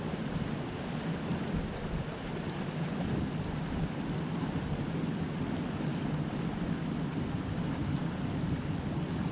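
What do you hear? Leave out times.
Steady, loud rush of river water tumbling over a shallow rocky riffle close by.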